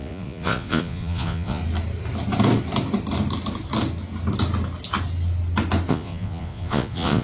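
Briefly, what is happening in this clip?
Irregular light clicks and taps of a screwdriver and small metal parts against the steel chassis of an opened computer power supply as it is taken apart.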